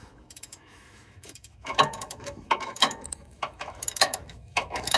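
Socket ratchet on a long extension clicking in short runs of quick clicks as it works the lower mounting bolts of an AC compressor loose.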